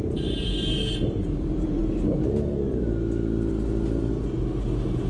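Motorcycle engine running in low gear at walking-to-jogging pace through traffic, its pitch shifting with small throttle changes. A vehicle horn beeps for about a second shortly after the start, and a horn sounds again near the end.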